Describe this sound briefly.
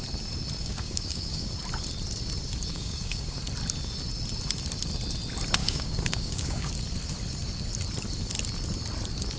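Campfire burning, with scattered crackles and pops over a low steady rumble.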